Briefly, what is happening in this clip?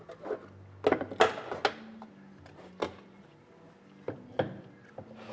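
Wooden blocks being handled and set down on a wooden bench: a run of sharp wooden knocks and clacks in several clusters.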